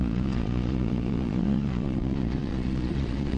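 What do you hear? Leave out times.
KTM 790 Adventure R's 799 cc parallel-twin engine under way on a dirt trail, its pitch rising and falling over and over as the throttle opens and closes and the gears change.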